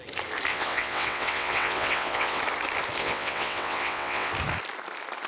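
Audience applauding, many hands clapping at once. The applause swells during the first second and drops in level near the end.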